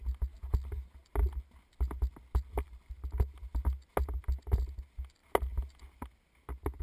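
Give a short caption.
Snowboard riding over bumpy packed snow: irregular knocks, clicks and low thumps as the board and the worn camera jolt, with the scrape of the board on the snow.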